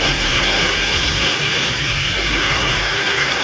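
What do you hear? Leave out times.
Countertop blender running steadily at full speed, its motor whirring as it purées boiled komatsuna with a little water into a smooth paste.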